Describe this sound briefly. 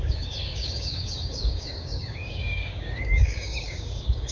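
Several garden birds singing at once, with overlapping songs, quick repeated trills and chirps throughout. Low rumbling and thumps sound underneath.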